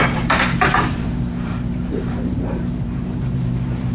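Wooden bokken practice swords clacking together as partners strike and block: a few sharp clacks in the first second. Then the room goes quiet apart from a low steady hum.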